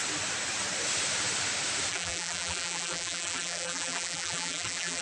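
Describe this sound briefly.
Steady rushing hiss of the HSBC Rain Vortex, a tall indoor waterfall pouring from the roof into its pool, with a faint murmur of voices underneath.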